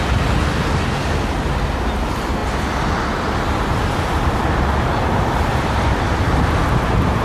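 Wind buffeting the microphone, a steady but fluctuating low rumble with no distinct bird calls standing out.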